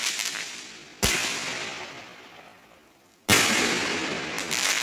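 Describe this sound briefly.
500-gram fireworks cake firing aerial crackle shots.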